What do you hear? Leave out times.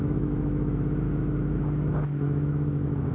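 Mini jetboat's two-stroke twin-cylinder engine running under way.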